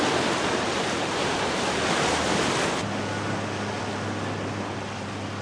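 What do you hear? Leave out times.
Outboard-powered boats running fast through rough inlet water.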